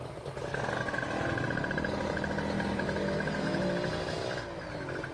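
Yamaha RX-King 135cc two-stroke single-cylinder motorcycle engine with an aftermarket BSX exhaust, getting louder about half a second in and revving up as the bike moves off, with a short drop in revs near the end.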